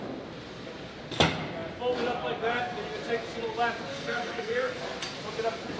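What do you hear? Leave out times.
Indistinct murmur of voices and gear-handling knocks in a large, echoing hall.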